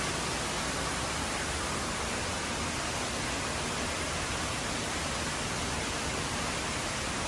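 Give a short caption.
Steady, unbroken rush of falling water, with no distinct calls or impacts.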